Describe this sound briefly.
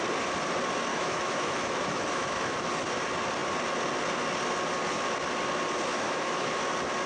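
1992 Johnson 60 hp two-stroke outboard running with a heavily loaded boat under way.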